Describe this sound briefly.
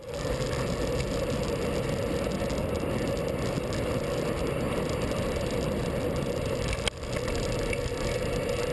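Steady rush of wind over an action camera's microphone during a fast descent of a winding mountain road, with a few brief dips in the noise.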